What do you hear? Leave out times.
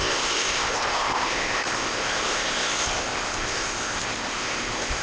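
Steady rush of a shallow river flowing over a rocky bed, with a few faint clicks.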